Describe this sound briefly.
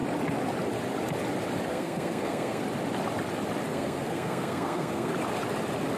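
A muddy river running high with the rainy season: a steady rush of water over stones, with a few faint splashes from feet wading in the shallows.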